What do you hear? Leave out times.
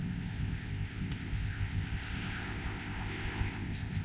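Steady low rumble of city street ambience heard while walking along a sidewalk, with no single event standing out.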